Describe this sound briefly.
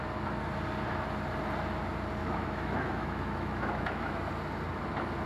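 Diesel engines of two Hitachi demolition excavators, a ZX 350-3 high-reach and a ZX 225 USR, running steadily under load, with a few sharp knocks and crunches of concrete being broken and handled.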